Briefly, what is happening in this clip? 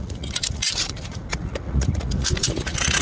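Birds chirping and warbling high in the background over a low rumble.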